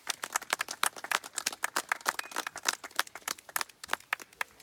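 A small group of people applauding, a dense patter of hand claps that thins out and stops shortly before the end.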